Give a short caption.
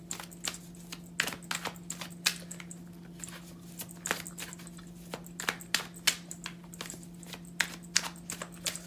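Tarot cards being shuffled by hand: a long run of light, irregular clicks and flicks as the deck is cut and mixed, over a steady low hum.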